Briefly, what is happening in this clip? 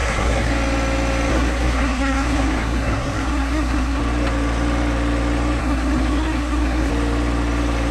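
John Deere 1025R compact tractor's three-cylinder diesel engine running steadily at low revs.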